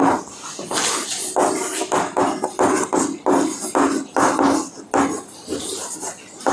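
Chalk writing on a chalkboard: irregular sharp taps as the chalk strikes the board, with scratchy strokes in between.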